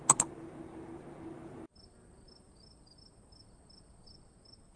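A light switch clicks twice in quick succession as it is flipped off, then crickets chirp faintly and repeatedly in the night quiet. A sudden short, loud sound cuts in near the end.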